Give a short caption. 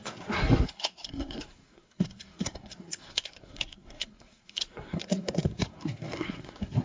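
Hand-work on flexible plastic conduit and a plastic electrical box: irregular clicks, knocks and rustles of the tubing being handled and of blue-handled cutters and pliers at work.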